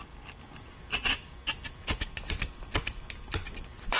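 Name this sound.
mallet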